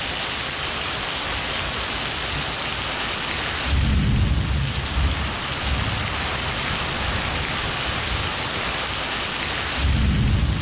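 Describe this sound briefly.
Thunderstorm.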